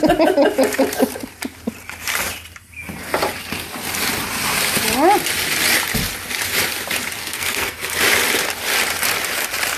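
Crumpled brown packing paper rustling and crinkling as it is pulled from a cardboard box and unwrapped by hand, starting about two and a half seconds in.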